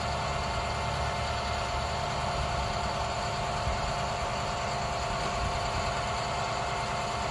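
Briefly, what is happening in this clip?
2011 International DuraStar 4400's six-cylinder diesel engine running steadily at idle.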